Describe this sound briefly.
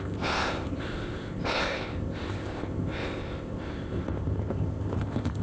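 A man breathing hard.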